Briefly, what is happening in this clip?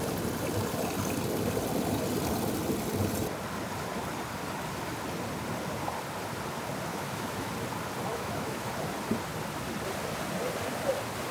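River rapids rushing over rocks: a steady loud rush of water that shifts in tone a few times.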